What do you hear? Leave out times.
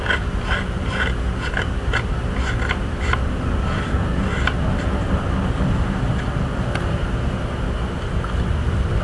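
X-Acto knife blade scraping the seam line off a wet, soft-fired porcelain greenware doll head.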